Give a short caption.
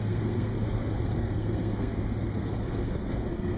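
Engine and propeller of a Thrush crop-dusting plane heard from inside the cockpit: a steady, loud drone.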